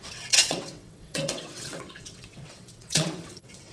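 Pozole being served into a bowl: three short splashing pours of broth and hominy.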